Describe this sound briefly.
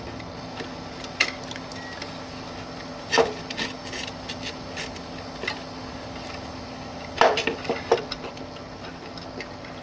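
Hand screwdriving on a DLP television's colour wheel housing: scattered sharp clicks and taps of the screwdriver and screws against the housing's plastic and metal as the screws are set and driven in, a few of them much louder than the rest. A faint steady hum runs underneath.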